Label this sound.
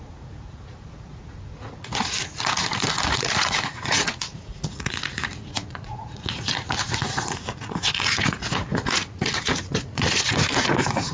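foil wrapper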